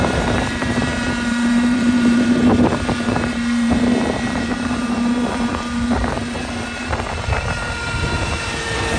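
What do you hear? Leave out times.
Schluter Scout model helicopter's OS .61 two-stroke glow engine running steadily with its rotor in flight.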